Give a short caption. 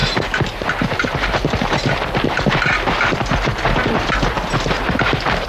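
Many horses' hooves clopping on stony ground as a mounted column moves along.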